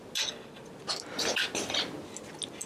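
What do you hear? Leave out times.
Hand tools clicking and clinking against the frame parts of an old mountain bike being stripped down around the crank and front derailleur. The small metallic clicks come irregularly.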